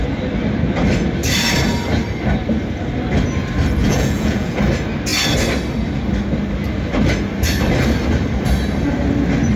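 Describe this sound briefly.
Indian Railways LHB passenger coaches rolling past along the platform, their wheels clacking over rail joints.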